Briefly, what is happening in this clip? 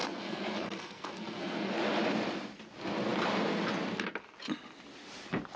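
Scraping and rubbing as a large plywood electrical mounting board is handled and shifted, swelling and fading a few times.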